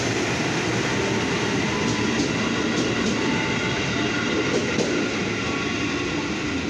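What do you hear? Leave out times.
KRL Commuter Line electric train pulling out and running close past: a steady rumble of steel wheels on the rails.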